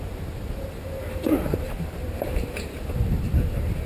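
Two sharp pops of touchtennis rackets striking the foam ball, about a second apart, during a rally, the first louder than the second. Wind rumbles low on the microphone throughout.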